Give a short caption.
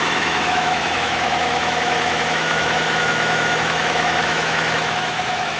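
Nissan Sentra N16's four-cylinder engine idling steadily, running on a newly fitted crankshaft position sensor.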